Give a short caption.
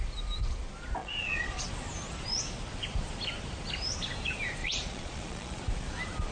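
Outdoor ambience of several birds calling.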